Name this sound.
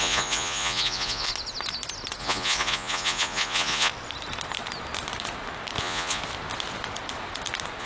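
fire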